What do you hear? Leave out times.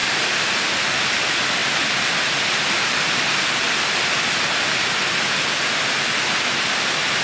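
Shallow stream rushing steadily over rock ledges and small cascades.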